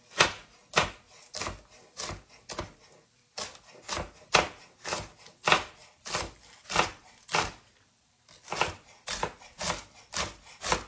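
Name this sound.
knife chopping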